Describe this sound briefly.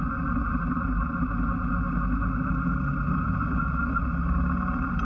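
Yamaha Drag Star cruiser's V-twin engine running at a steady cruising speed.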